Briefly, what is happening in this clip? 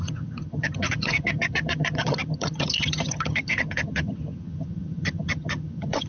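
A hooked sea catfish, held in the hand while being unhooked, croaking in runs of rapid clicks.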